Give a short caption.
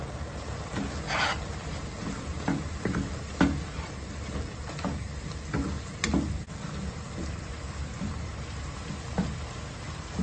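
Minced meat with onion and garlic sizzling steadily in a frying pan.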